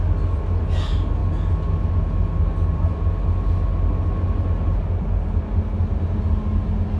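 Scania K230UB city bus under way, heard from inside the passenger cabin: the steady low drone of its five-cylinder diesel engine and drivetrain. A thin steady whine stops about four and a half seconds in, and there is a brief hiss about half a second in.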